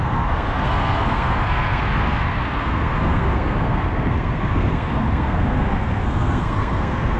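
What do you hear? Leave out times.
Wind rushing over the microphone of a bicycle on the move, a steady low rumble.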